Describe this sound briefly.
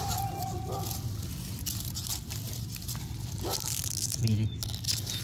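Dry grass and straw rustling and crackling as a gloved hand parts the fur-lined covering of a rabbit nest.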